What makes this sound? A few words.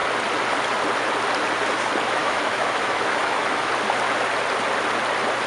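stream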